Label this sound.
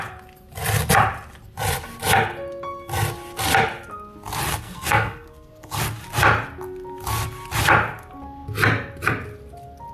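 knife chopping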